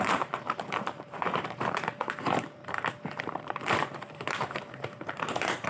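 Clear plastic snack bag crinkling and crackling irregularly as it is squeezed and handled.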